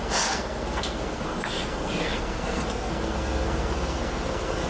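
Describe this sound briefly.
Tsugami BU26-SY Swiss-type CNC lathe running: a steady mechanical hum with a few short hissing bursts and a single sharp click.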